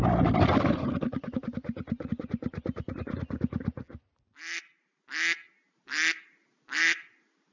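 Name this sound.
duck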